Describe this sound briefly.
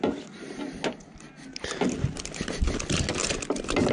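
Handling noise of metal pliers and fishing line as a hook is worked out of a small Murray cod: small irregular clicks and rustles.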